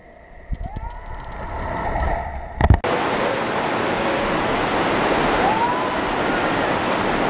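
A rushing sound that grows louder over about three seconds, broken by a sharp click. Then a loud, steady rush of noise follows, with a faint short whistle-like call rising and falling about halfway through.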